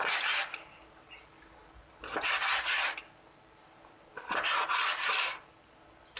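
Large kitchen knife drawn through raw chicken breast and scraping on a plastic cutting board: three slicing strokes of about a second each, then a short tap of the blade near the end.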